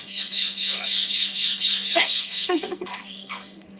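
Conures giving rapid, repeated shrill squawks, about five a second, that thin out after about two seconds.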